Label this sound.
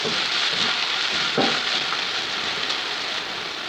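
frying food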